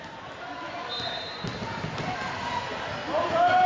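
Indoor basketball game sounds in a gym hall: a ball dribbling on the hardwood floor, a brief high squeak about a second in, and spectators' voices calling out, with a loud shout near the end.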